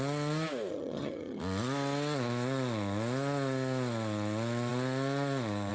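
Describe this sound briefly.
New West 628 two-stroke chainsaw with a 24-inch bar cutting into the trunk of a large sengon tree, its engine pitch dipping and rising again and again as the chain bogs in the wood and recovers.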